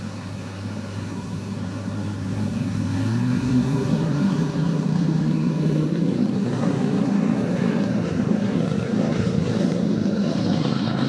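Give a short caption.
Jet boat's engine running under way.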